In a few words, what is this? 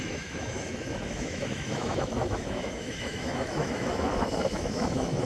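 jet airliner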